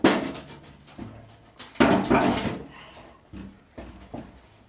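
Hammer blows on a punch, driving a new ball bearing up into a mower deck's cutter spindle housing. There are two hard metallic knocks about a second and a half apart, then a few lighter taps.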